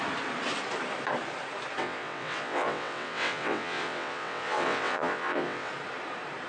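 Irregular sharp knocks and clicks of things being handled and set down, the loudest about a second in and a quick cluster around four and a half seconds in, over a steady hiss.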